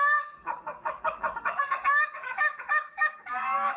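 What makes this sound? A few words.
goose call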